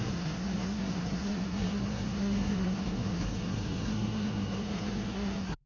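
IFB front-load washing machine running its Tub Clean descaling cycle: a steady motor hum with water churning in the turning drum. It cuts off suddenly near the end.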